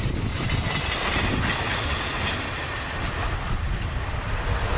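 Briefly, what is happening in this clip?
Freight train wagons rolling past at close range.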